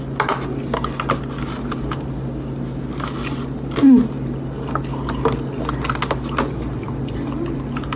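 Close-up chewing of a leafy salad, with a plastic fork clicking and scraping against a clear plastic takeout container. About three and a half seconds in, a louder short sound slides down in pitch.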